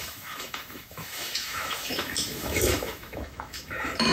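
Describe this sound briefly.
Spoon and chopsticks tapping and scraping against ceramic rice bowls during a meal: scattered light clinks.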